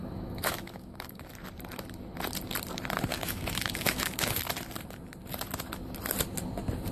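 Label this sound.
foil wrapper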